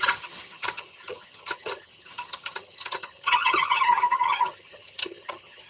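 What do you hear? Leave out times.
Wooden spatula stirring and scraping thick poppy-seed paste and pointed gourds around a stainless steel pot, in several short bursts of scraping with light knocks against the pot's side.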